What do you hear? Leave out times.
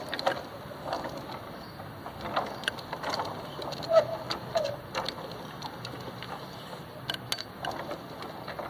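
Hand-cranked homemade concrete mixer's chain-and-sprocket drive giving irregular clicks and knocks, with a few short squeaks.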